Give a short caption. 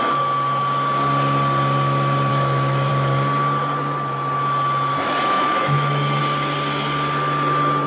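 1986 Electro Hygiene (Royal 903) upright vacuum cleaner running with a steady high-pitched motor whine.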